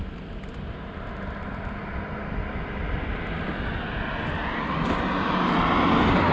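A car driving past on the road. Its tyre and engine noise swells steadily and peaks near the end.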